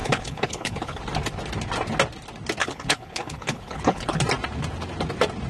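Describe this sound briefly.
Hailstones pelting the windshield and roof of a moving vehicle.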